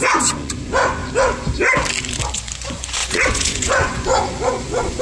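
Dogs barking repeatedly, about a dozen short barks at uneven intervals.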